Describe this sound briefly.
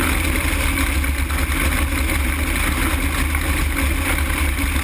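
Loud, steady rush of wind over an open-frame ultralight and the camera's microphone in flight.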